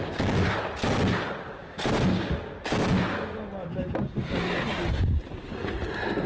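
Gunfire in combat: a string of single shots, roughly one a second, each trailing off in echo.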